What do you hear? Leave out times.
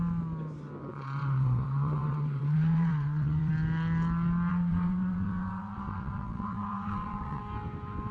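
Fiat Seicento rally car's small petrol engine driven hard, its pitch falling and rising again as the driver lifts, shifts and accelerates between corners.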